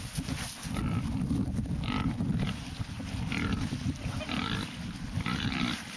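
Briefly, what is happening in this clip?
Hogs grunting steadily.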